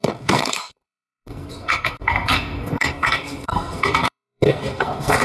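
Pierced metal candle holder clinking and knocking against its metal frame as it is handled, in short separate groups of sharp clicks with gaps of silence between them.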